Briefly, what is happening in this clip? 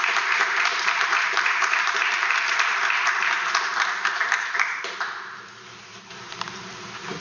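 Applause from a small audience.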